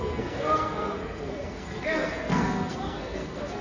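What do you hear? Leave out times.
Unclear voices of spectators and coaches talking and calling out in a gymnasium.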